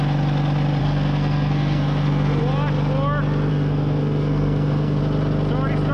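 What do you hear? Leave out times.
1942 Caterpillar D2 engine running steadily during its pony-engine starting procedure.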